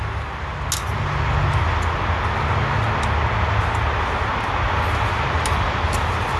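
Steady low background rumble, with a few faint clicks as plastic fuel injector harness connectors are handled and pushed onto an LS1 engine's injectors.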